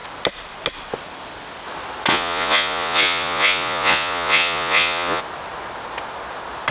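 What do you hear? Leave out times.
Hatchet chopping green wood on a log chopping block, shaping pointed stakes.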